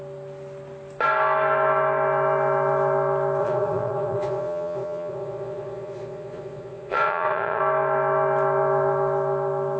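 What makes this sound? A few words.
bell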